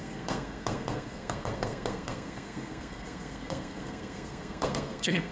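Chalk writing on a blackboard: a quick run of sharp taps and strokes, then quieter, with a single tap a little later.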